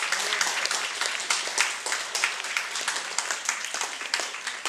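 Audience applauding: dense clapping that thins out over a few seconds, with a brief cheer at the very start, then cuts off suddenly.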